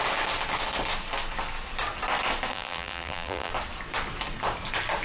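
Fresh curry leaves sizzling and crackling in hot oil in a kadai during a tempering, a steady hiss with sharp pops scattered through it.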